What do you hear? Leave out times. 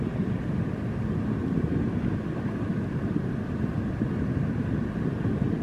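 Steady low rumble of the Liebherr P996 backhoe dredger's machinery as its arm swings the bucket, with a faint steady whine above it.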